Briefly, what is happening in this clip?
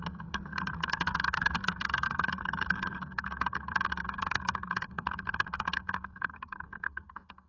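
Steady wind and tyre noise on a handcycle-mounted camera while riding along a tarmac road, with a scatter of small clicks and rattles.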